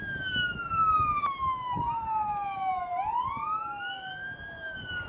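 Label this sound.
police siren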